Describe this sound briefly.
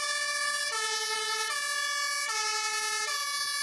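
Street traffic noise with a vehicle engine.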